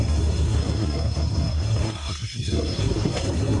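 A steady low rumble and roar of a fishing boat's engine, with a thin, steady high whine running over it.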